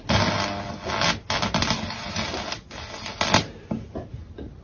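Electrical arcing at live circuit breakers in a distribution panel: several bursts of crackling hiss as a wire touches the terminals, dying away after about three and a half seconds.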